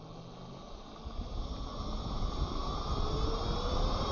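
QS138 electric mini bike motor and drivetrain whining under hard acceleration, the whine rising steadily in pitch as speed builds. Wind noise on the microphone grows louder with it.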